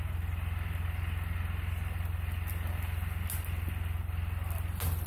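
An engine idling steadily with a low, even rumble. Two sharp snaps come about three and a half and five seconds in.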